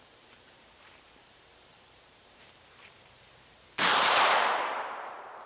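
One shot from a 20-gauge Stoeger M3020 shotgun firing a handloaded Thug Slug, about four seconds in: a sharp report that dies away over about two seconds.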